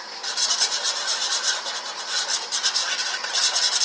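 Metal fork scraping rapidly against the bottom of a metal pan while stirring jello powder into hot water, a quick rasping in bursts with short pauses between them.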